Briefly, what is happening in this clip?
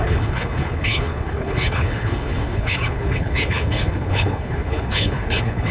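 Zebra finches calling in a cage.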